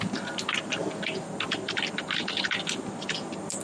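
Typing on a computer keyboard: a run of quick, irregular keystrokes, faint.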